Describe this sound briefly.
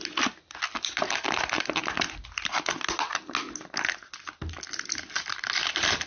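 Plastic food packaging and paper wrappers crinkling as they are handled and opened: a sauce sachet and a clear plastic tub with a peel-back lid. It comes on and off, with a couple of short pauses.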